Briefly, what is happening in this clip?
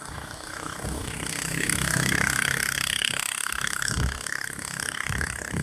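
A motorcycle passes close by.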